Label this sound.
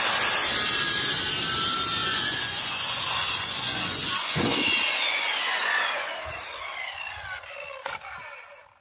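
circular saw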